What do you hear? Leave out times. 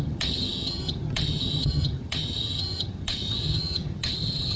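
Homemade CMOS step sequencer (CD40106 oscillator clocking a CD4040 counter and CD4051 multiplexer) playing a low, buzzy square-wave tone that jumps between pitches as the potentiometer knobs are turned. A sharp click marks each step in a steady train, over a faint high whine.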